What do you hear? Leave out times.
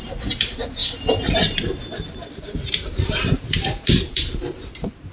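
Pen writing.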